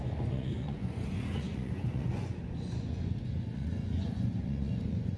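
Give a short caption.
Steady low engine rumble of road traffic, with men's voices talking at times.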